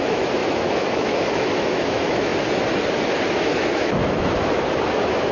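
Steady wash of ocean surf breaking on a sandy beach. About four seconds in, a deeper low rumble joins it.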